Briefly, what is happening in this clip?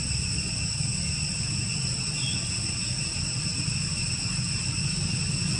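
Steady outdoor background: a low rumble with a constant high-pitched whine of several tones layered on top, unchanging.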